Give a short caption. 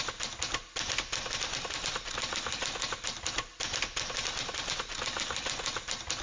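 Manual typewriter keys clacking in fast, uneven strokes.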